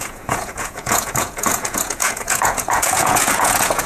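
Metal spoon pressing and scraping crumbly cookie dough on baking paper: a run of soft taps, scrapes and paper crinkles, sparse at first and busier and louder in the second half.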